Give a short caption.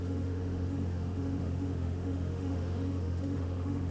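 A straight-piped Honda Hornet's engine idling steadily among other idling motorcycles: an even, low hum with no revving.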